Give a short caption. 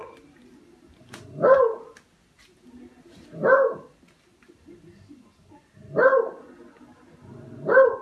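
A dog barking at a katydid it is playing with.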